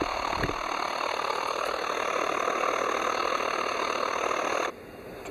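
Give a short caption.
FUKI FK310 pressure stove burner running with a steady roar under a pot.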